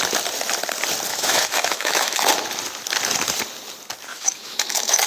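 Plastic packaging crinkling and rustling in the hands as a bracket is unwrapped, with irregular crackles.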